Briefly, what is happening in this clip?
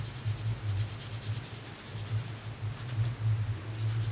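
Soft pastel being rubbed onto paper with a sponge-tipped applicator: faint, repeated scratchy strokes.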